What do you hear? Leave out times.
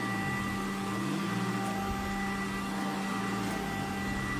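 Sanitaire upright vacuum cleaner running on carpet: a steady motor whine with a low hum that rises and falls over and over as it works.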